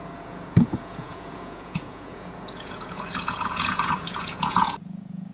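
Water pouring into a vessel for about two seconds, in tea-making. Before it come two sharp knocks of kitchenware, the louder about a second in and another at two seconds.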